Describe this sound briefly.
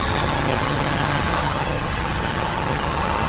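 Diesel engine of a Mercedes-Benz semi-truck running as the tractor unit and its trailer roll slowly past close by, with tyre noise.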